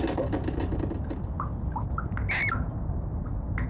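Rats scratching with their claws, fading out in the first half-second, then a series of short squeaks, the loudest about two and a half seconds in.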